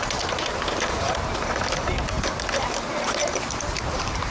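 Camcorder handling noise: a string of irregular clicks and knocks over a low rumble as the camera is moved about with its picture blacked out.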